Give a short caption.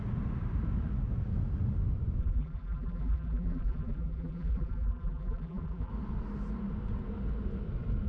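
Wind buffeting the microphone of a bicycle-mounted camera while riding, a steady low rumble, with road noise from cars swelling and fading a few times.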